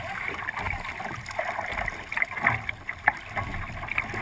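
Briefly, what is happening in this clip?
Water rushing and splashing along the hull of a 29er sailing skiff moving fast under sail, with wind on the microphone. Low thuds and a few sharp knocks come through the hull.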